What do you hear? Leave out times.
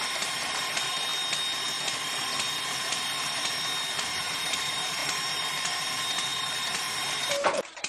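Small DC gear motor of a toy borewell drilling rig running steadily, turning its drill rod, with a constant high whine.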